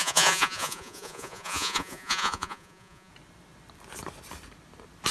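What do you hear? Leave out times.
Pages of an old hardback book being turned and handled by hand: papery rustles in several short spells.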